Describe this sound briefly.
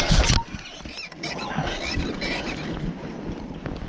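A few sharp knocks.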